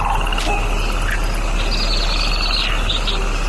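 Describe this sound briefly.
Sandhill cranes giving their rolling, rattling territorial calls, several calls overlapping and faint.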